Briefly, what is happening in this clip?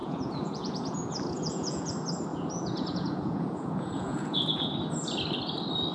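Woodland dawn chorus: several small songbirds chirping and trilling, with quick repeated trill notes, over a steady background hiss.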